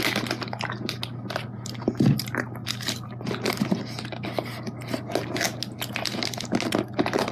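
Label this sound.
plastic bag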